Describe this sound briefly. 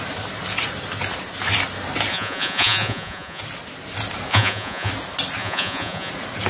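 Chopsticks stirring and tossing chopped meat in a pot to work in the seasonings, with irregular clicks and knocks against the pot.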